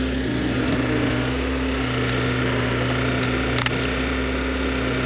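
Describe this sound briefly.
Neuson 6003 excavator's diesel engine running steadily, with a few sharp knocks.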